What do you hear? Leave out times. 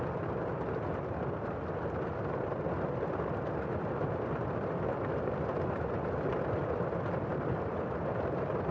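Heavy rain heard from inside a room: a steady, muffled rushing with little high end.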